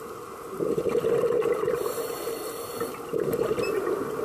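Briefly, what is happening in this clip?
Underwater sound through a camera's housing: a steady low hum.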